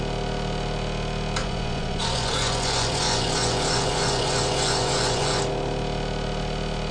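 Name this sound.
bench grinder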